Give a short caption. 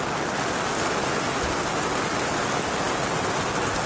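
Heavy rain falling steadily, a dense, even hiss of downpour.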